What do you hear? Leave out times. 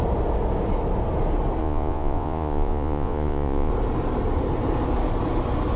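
Inside the hard-top cab of a 1998 Jeep Wrangler TJ cruising at highway speed on 35-inch tyres: a loud, steady drone of the 4.0-litre inline-six engine, tyre roar and wind.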